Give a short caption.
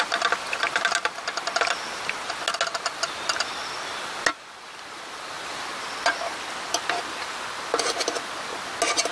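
Metal utensil clinking and scraping against metal camp cookware in quick runs of ticks as food is scraped into the pot, over the steady rush of a river.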